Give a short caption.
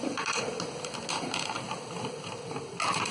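Irregular clicks and taps of a small screwdriver and fingers working on the plastic casing of a Logitech wireless mouse, as a screw on its underside is turned out.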